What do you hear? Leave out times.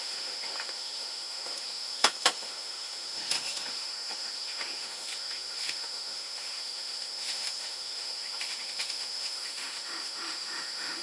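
Steady high-pitched drone of insects.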